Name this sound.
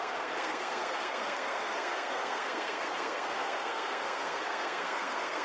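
stream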